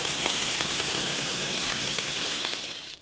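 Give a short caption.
Comet Feuerdrachen handheld firework fountain burning with a steady hiss and scattered crackles as it sprays sparks.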